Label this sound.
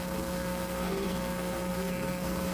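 mains hum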